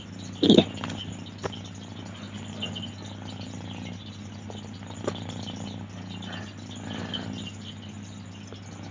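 Cat playing with a cord toy on a fabric sofa: faint rustling and soft pats, with one brief louder sound about a second in, over a steady low hum.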